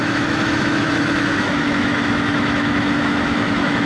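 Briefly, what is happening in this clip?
Diesel engine of a Hitachi Zaxis 350 crawler excavator running steadily as its hydraulic demolition boom is raised.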